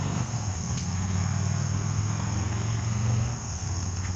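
Insects chirring steadily as a continuous high-pitched drone, over a low steady hum.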